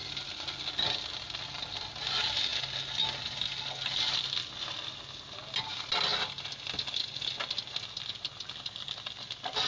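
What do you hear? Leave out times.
Batter frying in oil in a non-stick pan gives a soft, steady sizzle. Several sharp clicks and knocks of kitchen utensils are scattered through it.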